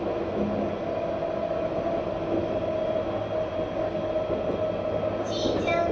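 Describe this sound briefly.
Light-rail tram heard from inside the driver's cab.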